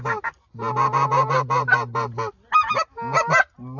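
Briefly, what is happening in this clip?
White-fronted goose (specklebelly) calling.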